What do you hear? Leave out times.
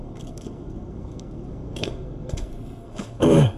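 Arc welding on a steel tube rack.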